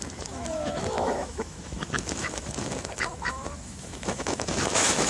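Chickens clucking softly as the flock feeds on scattered grain, with short calls about a second in and again about three seconds in. A run of sharp taps and rustles gets louder near the end.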